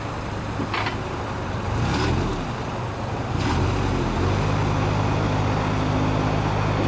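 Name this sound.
forklift engine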